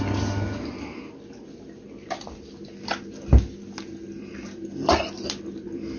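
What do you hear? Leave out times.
A cat eating from a metal bowl: scattered small clicks and crunches.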